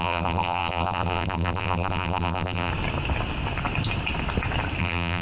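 Besan-battered potato slices (aloo pakora) deep-frying in hot oil in a kadhai: a steady sizzle full of small crackles and pops, with one sharper pop about four seconds in.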